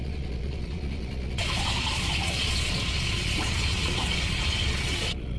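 Bathroom tap turned on, running into the sink for about four seconds, then shut off abruptly.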